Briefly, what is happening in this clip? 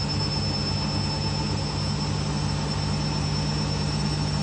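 Beko WRE6512XWWE front-loading washing machine spinning: a steady high-pitched motor whine that rises slightly in pitch, over a low hum and a fast, even pulsing rumble from the drum. This is the machine the owner reports for heavy vibration during spin.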